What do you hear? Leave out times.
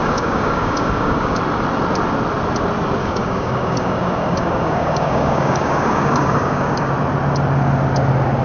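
Motorcycle engine running under way with road and wind noise, its pitch shifting with the throttle.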